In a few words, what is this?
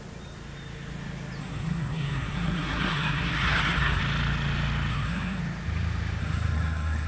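RC plane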